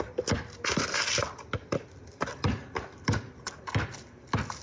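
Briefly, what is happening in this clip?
Basketball bouncing on a concrete driveway as it is shot and dribbled.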